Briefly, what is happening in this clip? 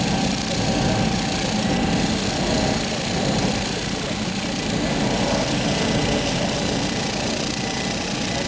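Wood lathe running steadily with a small wooden goblet spinning on it while a turning tool works the wood.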